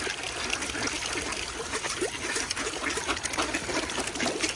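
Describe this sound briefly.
A large crowd of ducks on the water: continuous dense splashing and dabbling of many birds, with no single call standing out.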